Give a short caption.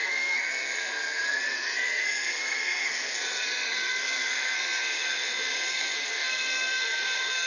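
WL v911 micro RC helicopter's electric motor and rotors whining as the throttle is pushed up.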